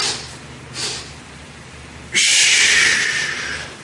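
A man breathing: two short breaths in the first second, then a long forceful exhale about two seconds in that fades away over a second and a half.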